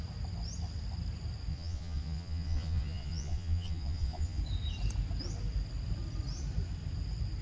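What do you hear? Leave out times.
Steady high-pitched insect drone, with short chirps repeating over it and a low rumble underneath.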